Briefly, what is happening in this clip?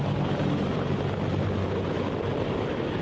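Large military transport helicopter running close by, a loud steady rotor thrum and rush.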